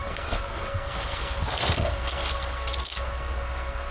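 A blade cutting and scraping electrical tape off a car's wiring harness: soft scraping strokes a couple of seconds in, then one brief sharp scrape about three seconds in, over a faint steady hum.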